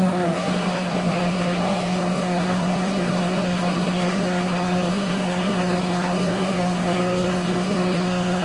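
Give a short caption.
Mobile crane's engine running steadily under load.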